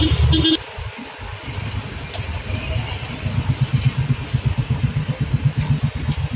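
A vehicle horn honks twice in quick succession, then an engine idles with a fast low pulsing, heard from inside a taxi cab stopped in traffic.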